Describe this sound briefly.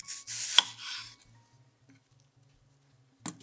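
Knife slicing through a peeled apple on a wooden cutting board.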